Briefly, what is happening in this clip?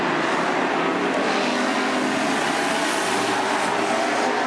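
Several dirt-track race cars' engines running loud together, their pitch rising and falling as they accelerate and lift around the oval.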